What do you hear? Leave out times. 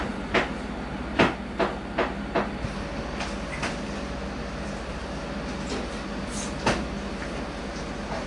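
Restaurant kitchen work.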